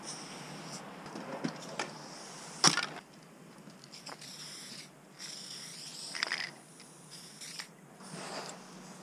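Aerosol spray paint can hissing in short bursts as it is sprayed, with a single sharp knock about three seconds in.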